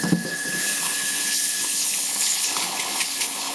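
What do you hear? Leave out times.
Henry vacuum cleaner running with a steady motor whine as its hose sucks limescale deposits out of a hot water cylinder's immersion heater opening. Scattered clicks and rattles come as bits of scale are drawn up the hose.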